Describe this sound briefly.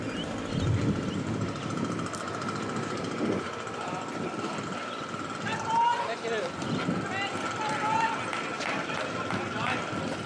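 Outdoor ambience with voices.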